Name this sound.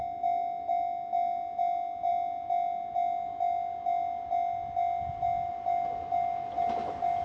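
level crossing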